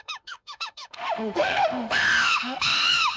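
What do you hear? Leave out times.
Grey squirrel chattering.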